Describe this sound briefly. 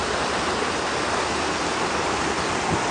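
Muddy floodwater rushing fast over stones and brush in a rain-swollen wadi: a steady, dense rushing noise of turbulent water.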